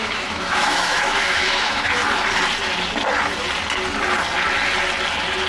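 Chicken pieces sizzling in a thick masala in a pan while being stirred and scraped with a metal spatula. A sharp click comes about four seconds in.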